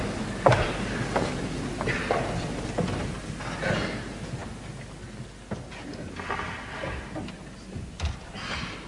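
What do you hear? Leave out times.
Lull on a concert stage between tunes.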